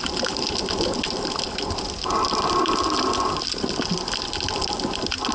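Underwater sound picked up by a submerged camera while snorkelling: water rushing and bubbling around the microphone, with many sharp clicks. A steady hum cuts in and out a few times.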